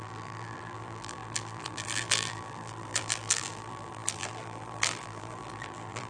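Railway ground frame levers being worked by hand: a series of sharp metallic clicks and clanks from the lever catches and rods, spread irregularly, over a steady low hum.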